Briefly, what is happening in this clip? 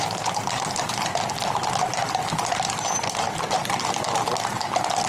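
Hooves of a column of cavalry horses clip-clopping on an asphalt street at a walk: a continuous, irregular clatter of many hooves.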